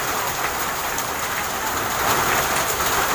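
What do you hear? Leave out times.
Steady hiss of rain falling, with faint small clicks of metal carburetor parts being handled.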